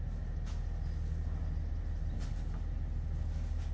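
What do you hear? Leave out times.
A steady low machine hum runs throughout, with a few short clicks and rustles as feed is scooped and mixed by hand among feed bags and a tote.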